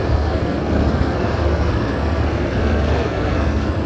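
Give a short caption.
Steady low rumble of a boat engine, with wind and water noise.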